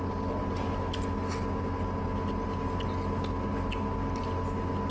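A steady machine hum with a constant pitch, with scattered light clicks of chopsticks against porcelain bowls while people eat.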